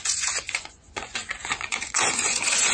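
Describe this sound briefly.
Lined notebook paper being torn by hand, the edges ripped off in short strips, with brief pauses and paper rustling between the rips.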